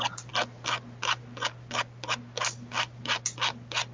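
Posca paint-marker nib scratching across paper in short, quick strokes, about five a second.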